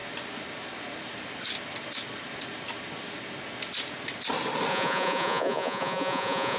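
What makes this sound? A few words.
gas torch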